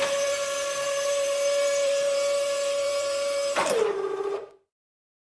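A steady machine-like whine held at one pitch starts suddenly. About three and a half seconds in, a click is followed by the pitch dropping lower, and the sound fades out within the next second.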